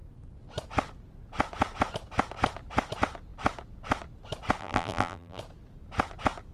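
Airsoft guns firing single shots: a quick series of sharp cracks, starting about half a second in and going on in irregular clusters of two to four a second.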